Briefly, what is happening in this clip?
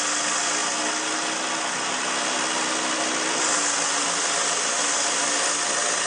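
Speedster diamond-blade bandsaw with a water-cooled blade running steadily while it slowly cuts through a light-gauge copper pipe.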